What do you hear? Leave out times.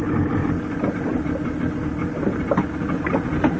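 Small boat's motor running at a steady low speed, with occasional short knocks over the hum.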